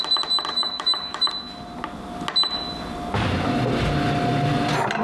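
Instant Pot electric pressure cooker's control panel beeping in a rapid, even string as the cooking-time button is held and the timer counts up; the beeping stops about a second in and one more single beep follows. After that a steady low rumble with a few sharp clicks near the end.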